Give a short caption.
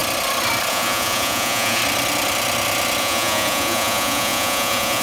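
A motor running steadily, giving a constant, even hum.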